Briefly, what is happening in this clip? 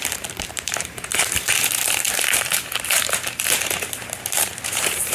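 Packaging crinkling and rustling as a wrapped pack of craft paper is opened by hand.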